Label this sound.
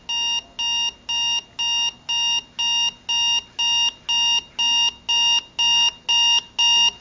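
alarm clock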